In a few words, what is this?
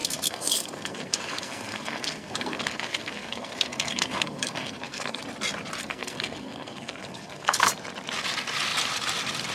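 boiling sauce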